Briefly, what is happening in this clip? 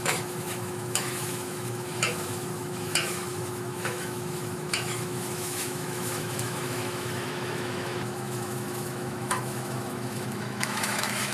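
A metal spatula scrapes and taps on a hot flat-top griddle over frying eggs, giving sharp clicks over a sizzle.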